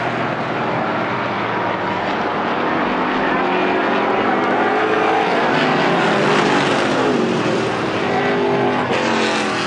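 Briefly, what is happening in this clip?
Several Strictly Stock race cars running at speed on an oval track, their engine notes overlapping and rising and falling as they pass.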